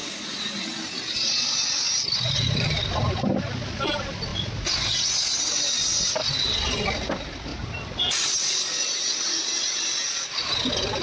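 Handheld electric saw cutting a board, a loud high-pitched whine with hiss as the blade runs through the sheet. It cuts in several runs, eases off for about two seconds around seven and a half seconds in, then bites in again near the end.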